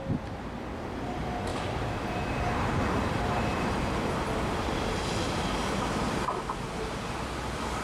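Kintetsu 80000 series Hinotori electric limited-express train approaching on the track: a steady running rumble that builds slowly, with faint steady tones over it and one sharp click near the end.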